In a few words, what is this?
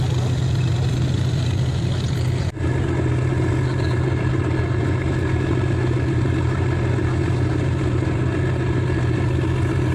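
boat engine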